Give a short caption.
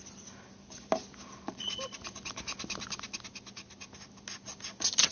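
Pencil writing on paper close to the microphone: a run of short scratchy strokes, with a few sharper taps.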